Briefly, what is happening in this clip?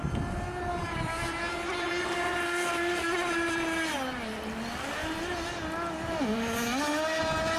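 Engine of a Delta Force CMB 91RS radio-controlled racing catamaran, running hard at high revs with a high-pitched whine.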